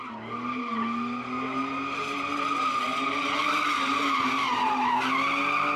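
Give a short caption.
Car tires squealing without a break while the engine revs up and down over and over, as a car spins donuts.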